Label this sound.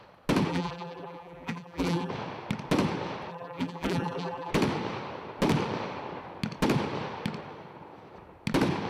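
fireworks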